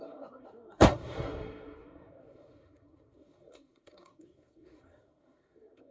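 A single loud rifle shot from a Tikka T3x TAC A1 in 6.5 Creedmoor about a second in, its echo dying away over about two seconds. A few light clicks follow a few seconds later.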